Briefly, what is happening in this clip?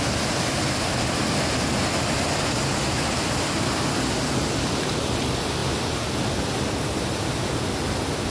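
Mountain waterfall pouring down a rocky gorge: a steady rush of falling water.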